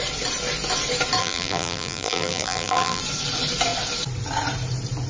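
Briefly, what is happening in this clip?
Spatula stirring and scraping in pans, knocking against the rims several times, over the sizzle of onions frying in oil.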